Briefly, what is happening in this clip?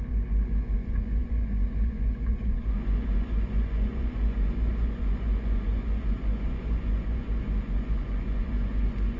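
Piper Navajo's twin piston engines running at low power while taxiing, heard inside the cockpit as a steady, low pulsing drone.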